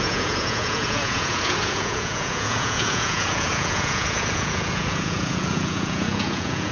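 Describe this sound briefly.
A vehicle engine running at low speed amid steady street noise, with indistinct voices in the background.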